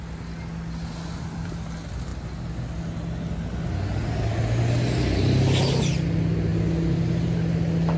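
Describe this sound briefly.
City street traffic.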